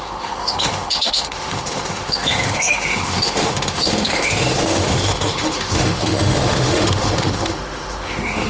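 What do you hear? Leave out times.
European goldfinches (jilgueros) in breeding cages fluttering and flapping their wings, in short irregular bursts, with brief high chirping calls scattered between them.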